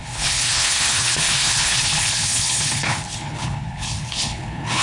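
Coarse semolina poured in a steady stream, a dry grainy hiss, with a couple of light ticks from the glass. A second, shorter pour comes in the later part.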